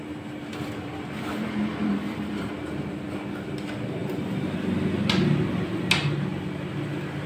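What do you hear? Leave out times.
A rolled ice cream machine hums steadily as its cold plate runs. A metal spatula scrapes the frozen steel plate.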